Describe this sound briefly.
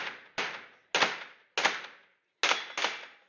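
A string of about a dozen gunshots, mostly fired as quick pairs (double taps on targets).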